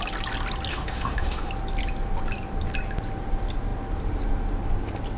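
Water dripping and splashing from wet chicken wings lifted out of a bowl of water in a metal mesh strainer: a quick patter of drips that thins out after about three seconds, over a faint steady hum.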